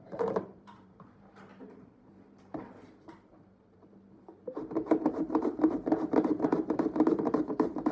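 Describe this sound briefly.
White radish being shredded on a plastic julienne grater into a container: quick, rhythmic rasping strokes as the radish is pushed back and forth over the blades. A few scattered knocks come first.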